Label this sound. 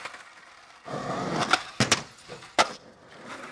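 skateboard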